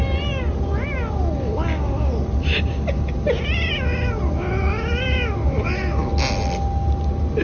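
Domestic cat meowing over and over: about half a dozen drawn-out meows, each rising and then falling in pitch. A steady faint hum runs underneath, and there is one sharp click about six and a half seconds in.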